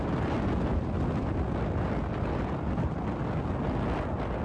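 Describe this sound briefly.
Heavy wind rushing and buffeting over the microphone of a motorcycle riding at speed, with road and engine noise mixed in underneath.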